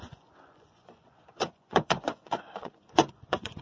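A quick run of light clicks and knocks, with keys jangling, as the car's ignition key is handled and turned off. About ten short clicks come in a cluster from about one and a half seconds in to near the end, after a quiet start.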